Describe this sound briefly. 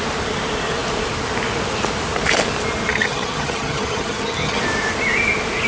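A steady buzzing hum.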